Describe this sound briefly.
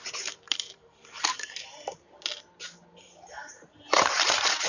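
Dice rattling and clattering inside a clear plastic cup swirled across a tabletop, in two long spells of dense rattling with a few single clicks between.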